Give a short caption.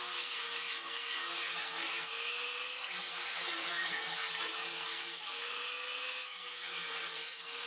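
Electric angle grinder with a sanding disc running continuously against HDPE geomembrane, abrading the liner and patch surfaces to prepare them for extrusion welding.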